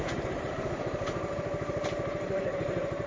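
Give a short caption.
Motorcycle engine running at low revs as the bike rolls along and slows down, its firing pulses even and steady and the sound getting gradually quieter.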